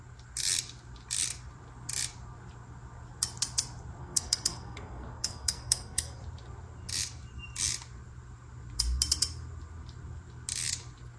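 Drag of a KastKing Kapstan SE spinning reel clicking as the front drag knob and spool are worked by hand, in short irregular runs of clicks with gaps between.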